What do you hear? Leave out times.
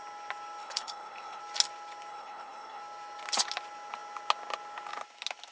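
Oil-bonded casting sand (Petrobond) being scooped and pressed into a wooden flask by gloved hands: soft scattered crunches and scrapes.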